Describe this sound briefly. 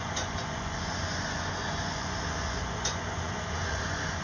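Electric wood-turning lathe running steadily.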